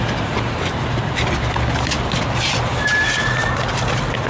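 Hard-soled shoes scuffing and stamping on a concrete sidewalk as several people grapple with one man, over a steady low traffic rumble. A short high squeak comes about two and a half seconds in.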